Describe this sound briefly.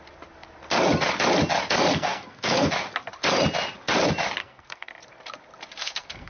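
Shotgun fired rapidly in three quick strings of shots with short pauses between them.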